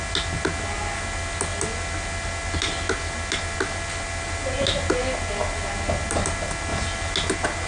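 Scattered clicks of a computer mouse and keyboard, several every couple of seconds and often in close pairs, over a steady low hum.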